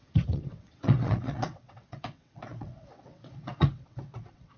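Plastic toy camper van being handled and opened by hand: a series of hollow plastic knocks and clicks, the loudest a quick pair near the end.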